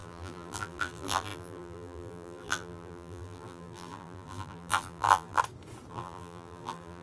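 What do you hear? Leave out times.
Small screwdriver prying open a plastic charger housing: irregular clicks and ticks of metal on plastic, with light scraping, as the two shell halves are worked apart.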